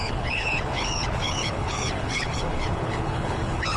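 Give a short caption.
Birds chirping and calling over a steady hiss of outdoor background noise.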